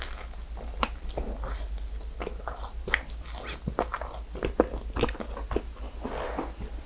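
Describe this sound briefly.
Biting into and chewing a fresh-strawberry cream croissant, the flaky pastry crunching and crackling in many small crisp snaps. A steady low hum runs underneath.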